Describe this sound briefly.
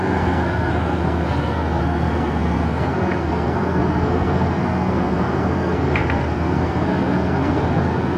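Crawler excavator's diesel engine running steadily as the machine crawls on its tracks over a steep dirt slope.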